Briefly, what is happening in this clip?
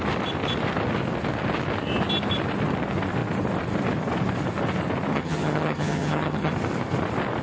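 Wind rushing over the microphone of a motorcycle at speed, with the Yamaha MT-15's single-cylinder engine running under it as the bike is ridden at 65 to 85 km/h in fourth and fifth gear.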